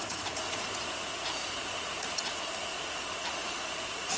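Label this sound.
clock parts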